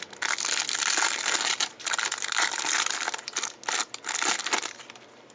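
Clear plastic shrink-wrap crinkling and crackling as it is torn and peeled off a pack of trading cards, in irregular bursts for about five seconds, then it stops.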